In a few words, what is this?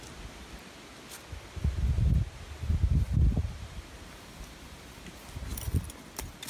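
microphone buffeting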